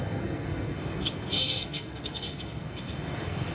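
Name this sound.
traffic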